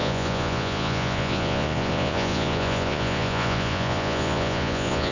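Diesel-hauled passenger train running past across open fields, its locomotive engine a steady low rumble.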